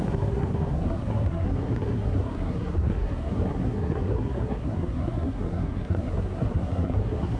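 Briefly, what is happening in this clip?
Motorcycle cruising at a steady speed: wind rushing over the microphone with the low, steady drone of the engine beneath it.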